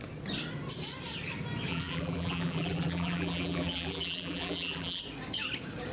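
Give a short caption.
A flock of budgerigars chattering and chirping continuously in an aviary, with wing flutters as birds fly about.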